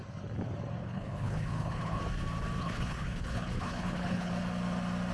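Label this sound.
generator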